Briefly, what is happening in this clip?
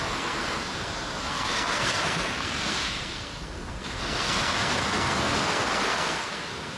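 Sea waves breaking and washing up a beach in two swells.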